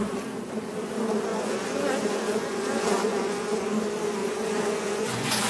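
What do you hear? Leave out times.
A dense swarm of honeybees buzzing steadily, many wings together.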